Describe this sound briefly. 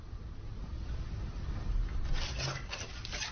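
Small objects being rummaged through and handled in a cardboard box: scattered clinks and knocks over a low steady rumble.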